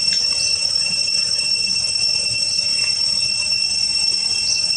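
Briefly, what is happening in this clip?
Insects, such as crickets or cicadas, chirring in a steady, continuous high drone.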